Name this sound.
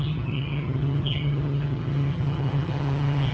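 bulbul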